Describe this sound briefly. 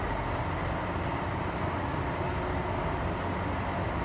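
JR Hokkaido KiHa 183 series diesel multiple unit at the platform.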